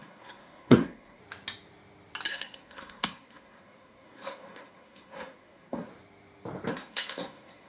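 Metal hand tools clinking, tapping and scraping against metal in irregular sharp clicks, with a few bright ringing clinks and one louder knock about half a second in.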